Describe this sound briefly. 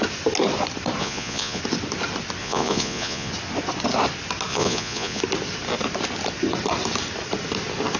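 Small irregular clicks and taps of rubber bands and fingers working a plastic band loom.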